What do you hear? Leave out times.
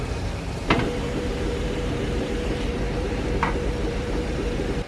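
Thin meat slices sizzling in a nonstick frying pan, with a few sharp clicks of tongs against the pan.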